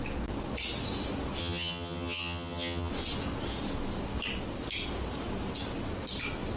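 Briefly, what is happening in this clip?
Close-miked eating sounds: chewing and lip-smacking on chicken and rice eaten by hand, with fingers scraping and tapping on a stainless steel plate, in many short irregular clicks.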